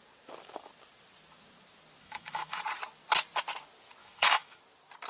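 Metallic clicks and rattles of an AR-15-style rifle's charging handle and action being worked by hand, with two loud sharp snaps about a second apart near the middle.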